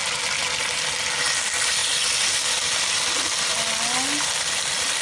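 Slices of marinated beef sizzling in hot oil in a nonstick pan, a steady hiss of frying that shows the oil was hot when the meat went in.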